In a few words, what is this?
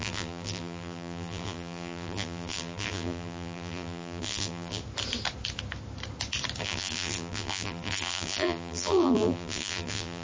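typing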